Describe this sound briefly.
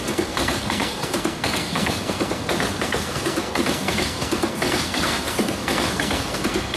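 Container freight train wagons rumbling past, wheels clattering over rail joints.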